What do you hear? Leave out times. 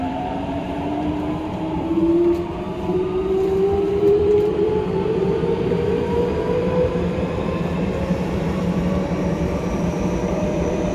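Tokyo Metro 08 series electric train accelerating, heard at the gangway between cars: the inverter-driven traction motors give several whining tones that rise steadily in pitch over the steady rumble of wheels on rail, growing louder as the train gathers speed.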